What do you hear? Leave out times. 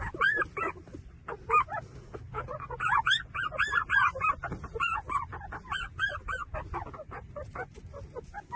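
Newborn puppies squeaking and whimpering as they nurse, many short high cries overlapping.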